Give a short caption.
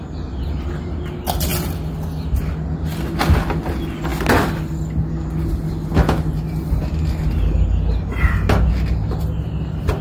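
Scattered short crinkles and crunches of a tortilla-chip bag being handled and chips being eaten, over a steady low outdoor hum.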